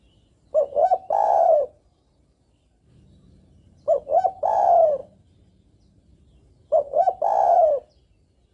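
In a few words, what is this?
spotted dove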